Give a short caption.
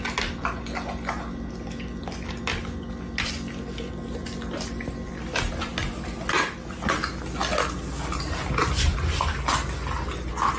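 A dog eating a raw chicken off a tile floor: irregular crunching and clicking of teeth on bone and meat. A steady low hum runs underneath.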